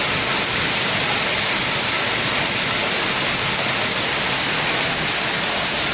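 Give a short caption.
Heavy thunderstorm rain pouring down steadily, a dense even hiss of drops on grass, paving and roofs.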